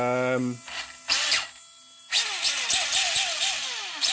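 Brushless 13.5-turn motor in a Tamiya TT-02 chassis, wheels spinning free on a stand, revved in quick repeated throttle blips from about halfway: a whine that drops in pitch after each blip, over a steady rush of drivetrain noise.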